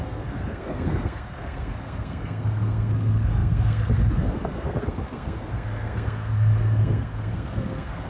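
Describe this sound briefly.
Wind buffeting the phone's microphone by the river, with a low steady hum underneath that swells and fades.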